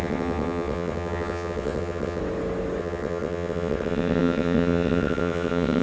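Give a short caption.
Steady low rumble of distant road traffic heard through an open window, with a faint steady hum underneath.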